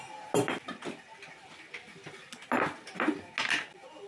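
Metal teaspoon and tableware clinking as a hot drink is made: a spoon knocking against a ceramic mug, a glass sugar bowl and a metal instant-coffee tin. Two sharp knocks in the first second, then a quick cluster of clinks and taps from about two and a half seconds in.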